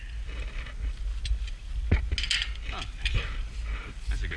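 Metal climbing hardware clinking and clacking against a steel lattice tower, with one sharp metallic clack about two seconds in, over wind buffeting the microphone.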